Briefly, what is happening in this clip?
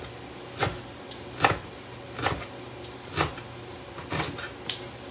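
Knife chopping fresh parsley on a wooden cutting board.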